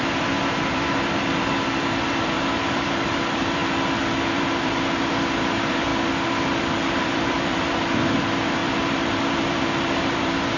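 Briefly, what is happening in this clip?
DLR TORO torque-controlled humanoid robot running: its powered joint drives give a steady hum with two low tones.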